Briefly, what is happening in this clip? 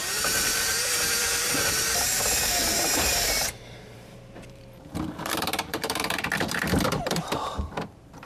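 Cordless drill spinning a battery post-cleaner brush on lead-acid battery terminals, scrubbing off corrosion.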